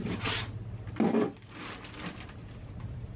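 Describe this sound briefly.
Peat moss being scooped out of its plastic bag, with the bag rustling.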